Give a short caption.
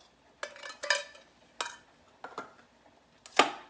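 Canned salmon being emptied into a mixing bowl: scattered clinks and knocks of the metal can against the bowl.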